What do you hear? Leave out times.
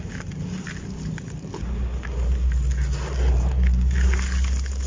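Hands crumbling and sifting dry, gritty dirt in a plastic bucket: a grainy rustling and crunching as the dust pours through the fingers.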